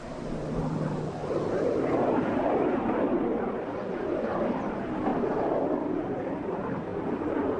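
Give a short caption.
Jet noise from a Mirage 2000-5 fighter's single SNECMA M53 turbofan on approach with its landing gear down.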